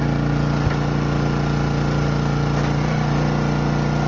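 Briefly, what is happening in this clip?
Single-cylinder gas engine of a Champion 27-ton log splitter running steadily at working speed. Its tone shifts several times as the hydraulic ram is loaded while splitting a log round.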